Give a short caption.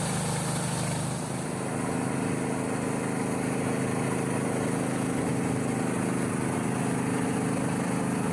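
Remote-control tracked orchard sprayer running steadily: a small engine hum under a continuous hiss from its mist blower.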